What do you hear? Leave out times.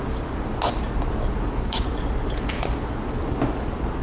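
Small plastic hand trowel scooping potting soil from a bowl and tipping it into a terracotta pot: light, irregular scrapes and clicks as the scoop digs into the soil and knocks against the containers, over a steady low hum.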